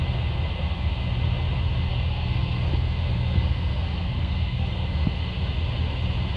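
Case IH 9240 combine running steadily under load while shelling corn: a low, even diesel drone with a steady higher hiss of the machinery over it.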